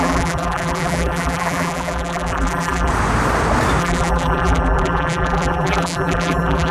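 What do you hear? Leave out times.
Steady rumble of road traffic.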